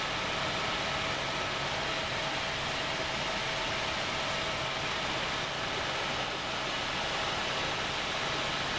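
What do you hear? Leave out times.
Helicopter in flight, heard from inside the cabin: steady, loud rotor and engine noise with a constant high whine running through it.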